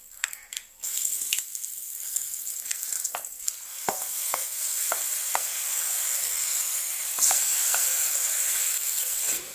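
Hot coconut-oil tempering of mustard seeds, dried red chillies and curry leaves poured into a pot of buttermilk curry, sizzling with a steady hiss from about a second in. A few light knocks come as the pan is scraped out with a wooden spatula. The sizzle grows louder near the end as it is stirred in, then cuts off.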